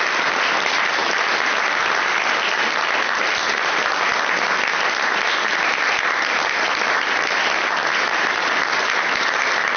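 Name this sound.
audience applause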